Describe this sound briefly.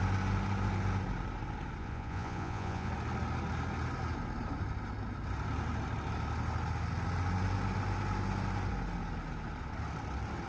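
Diesel engines of a farm tractor and a JCB backhoe loader running hard together, the engine note swelling and easing several times as they are revved to free the tractor and its loaded trailer stuck in mud.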